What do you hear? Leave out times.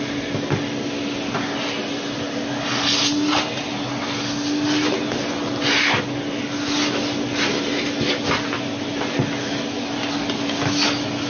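Thick cloth vacuum-cleaner bag rustling and brushing against a wooden table as it is handled and folded, with a few small knocks. A steady low hum runs underneath.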